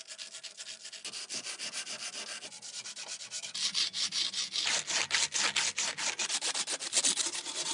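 A strip of P180 sandpaper is pulled rapidly back and forth over a rusted knife blade clamped in a vise, sanding off the rust in quick, even scraping strokes. The strokes get louder about halfway through.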